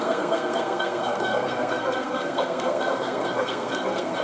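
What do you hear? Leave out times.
O gauge model train's streamlined passenger cars rolling steadily past on three-rail track.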